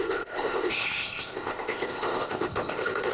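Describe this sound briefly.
Metal fabrication on an iron gate.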